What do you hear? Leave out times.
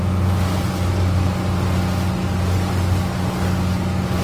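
Motorboat engine running steadily.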